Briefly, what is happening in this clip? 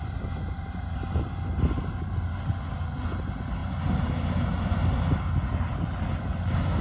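Shantui DH17 C2 bulldozer's diesel engine running steadily as the dozer pushes a pile of earth and stone.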